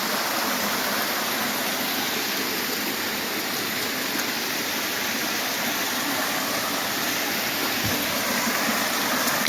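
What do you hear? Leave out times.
Stream water running steadily over rocks.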